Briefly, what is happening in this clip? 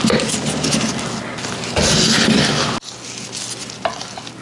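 Silicone spatula folding flour into a wet sugar-and-butter mixture in a glass bowl: close-up scraping and rustling with sharp taps against the glass.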